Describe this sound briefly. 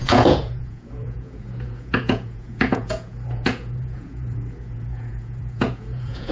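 Clicks and light knocks from pressing the buttons on a Bluetti AC70 portable power station and handling a plastic electric lunch box. There are several separate taps.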